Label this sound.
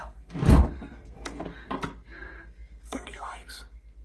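door bell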